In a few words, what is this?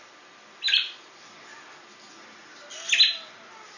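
parrot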